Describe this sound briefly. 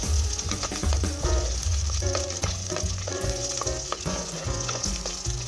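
Shallots, garlic and dried red chillies sizzling in oil in a clay pot as a ladle stirs them, the onions frying until soft.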